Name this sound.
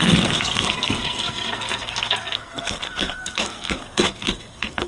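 pouring liquid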